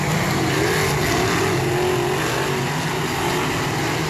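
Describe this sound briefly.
A pack of dirt modified race cars racing around the oval with their V8 engines running hard together.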